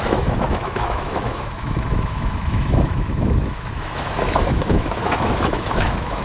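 Force Gurkha 4x4 crawling down a loose rocky slope: tyres crunching and grinding over stones, with scattered sharp cracks of rock under the wheels over a continuous low rumble.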